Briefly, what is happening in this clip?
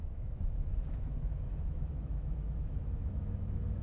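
Diesel engine and road rumble of a Volvo FH truck heard from inside the cab as it gathers speed.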